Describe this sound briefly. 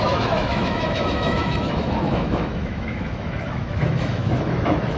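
Big Thunder Mountain Railroad mine-train roller coaster rumbling and clattering along its track, with riders shouting as it passes.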